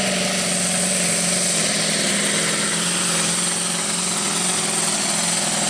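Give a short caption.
Modified pulling tractor's racing engine running at full power under load during a pull.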